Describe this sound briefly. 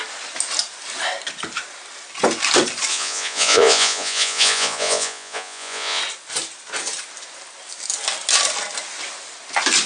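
Irregular metal clanks and knocks from a small iron stove being readied for lighting. Several ring briefly, and there is rustling handling noise between them.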